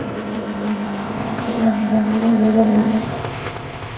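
A single long horn blast over a steady hiss, held at one pitch for about three seconds and then stopping.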